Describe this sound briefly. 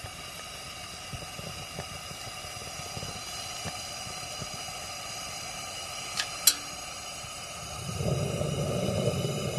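A camping lantern burning with a faint steady hiss.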